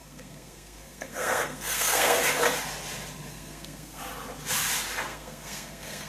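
Pencil scratching over paper while a plastic set square is slid and held against it, drawing pattern lines. There are two longer scraping strokes, about one and four seconds in.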